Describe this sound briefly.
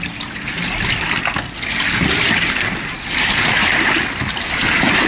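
Water lapping and gurgling against the side of a boat, with small uneven splashes.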